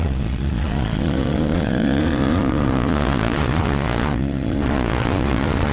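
Motocross bike engine revving hard under the rider, its pitch rising and falling with the throttle and easing off briefly about four seconds in, heard from a helmet-mounted camera with wind rushing over the microphone.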